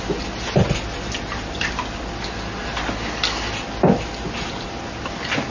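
Close-up eating sounds of fufu and egusi soup eaten by hand: small wet squishes and mouth smacks as fingers pinch off the soft dough and it is chewed. Two short low thumps stand out, about a second in and about four seconds in, the second one the loudest.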